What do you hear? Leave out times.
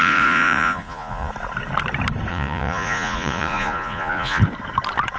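Scuba diver breathing underwater through a regulator.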